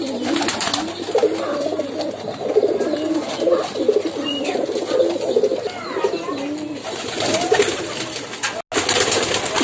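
Domestic pigeons cooing, several birds at once in a continuous run of low, wavering, overlapping coos.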